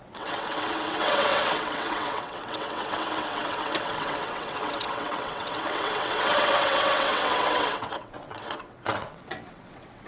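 Reliable 2300SZ direct-drive zigzag sewing machine stitching a zigzag seam through denim: it starts about half a second in, runs with two faster, louder stretches, and stops about eight seconds in. A few short clicks follow.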